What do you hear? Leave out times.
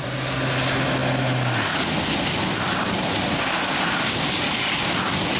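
Double-deck TGV high-speed train passing at speed.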